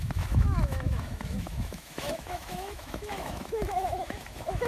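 Footsteps crunching in deep snow as a child pulls a wooden sled along by its rope, with the sled's runners sliding over the snow. Young children's voices, without clear words, are heard over the steps.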